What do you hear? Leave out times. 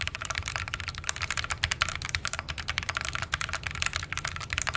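Continuous rapid typing on a Bear65 Alice-layout mechanical keyboard with Purple Cow switches, a polycarbonate plate and GMK keycaps, unmodded.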